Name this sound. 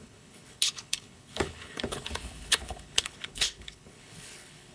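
handling noise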